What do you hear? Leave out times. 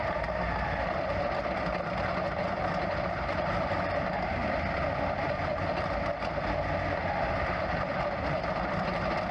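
Dirt late model race car's V8 engine running at racing speed, heard loud and steady from inside the cockpit.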